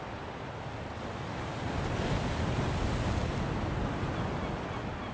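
Sea waves washing on the shore, with wind; the surf swells about one and a half seconds in and eases off again.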